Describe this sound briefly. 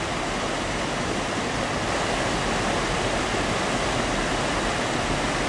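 Creek water rushing over rocks and small cascades.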